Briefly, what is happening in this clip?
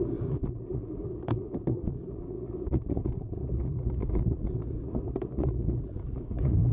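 Mountain bike being ridden along a dirt trail: a steady rumble of ride noise on the camera, broken by frequent sharp clicks and rattles from the bike over the ground.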